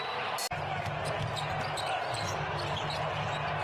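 Basketball being dribbled on a hardwood court, scattered bounces and court noises over steady arena hum, with a brief dropout in the sound under a second in.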